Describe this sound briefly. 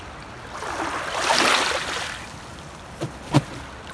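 Loch water lapping and splashing at a shingle shore where mute swans are dabbling.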